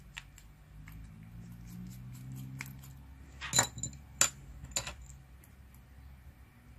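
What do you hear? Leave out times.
Light handling.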